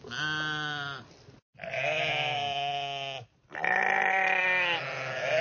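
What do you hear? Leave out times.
Sheep baaing.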